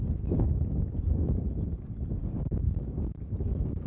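Wind buffeting the microphone: a continuous, uneven low rumble. A brief hum comes about half a second in.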